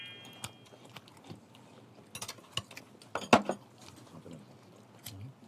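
A bright, rising chime opens the sound and rings out within about a second. Then a person eats with metal chopsticks: quiet chewing and sharp clicks of chopsticks against bowls, the loudest a little over two and a half seconds in.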